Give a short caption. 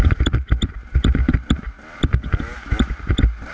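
Dirt bike engine ridden hard over rough trail, revving up and down as the throttle opens and closes, with many knocks and clatters from the bumpy ground and short dips where the throttle is rolled off.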